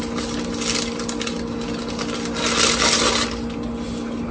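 Rustling of a plastic bag and light kitchen handling noise over a steady low hum, with a longer burst of rustle about three seconds in.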